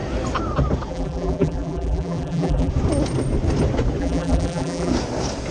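Log flume boat going over the crest and running down the chute: a steady rumble and clatter of the boat on its track, with water spraying over the boat near the end.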